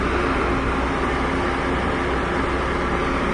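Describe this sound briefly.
Metra stainless-steel bilevel passenger cars rolling past at speed: a steady rush and rumble of wheels on rail.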